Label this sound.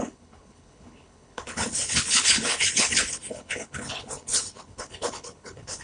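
chalk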